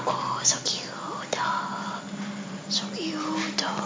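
A person whispering softly in short, broken phrases, with a few faint hissy clicks between them.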